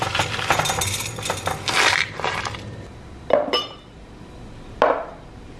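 Crunchy granola rattling out of a paper pouch into a glass, with the pouch crinkling, for about three seconds. Then two sharp clinks of dishes being set down on a table, about a second and a half apart.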